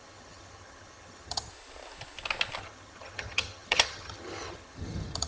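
A handful of faint, scattered computer mouse clicks over a steady low hiss, as windows are opened on screen.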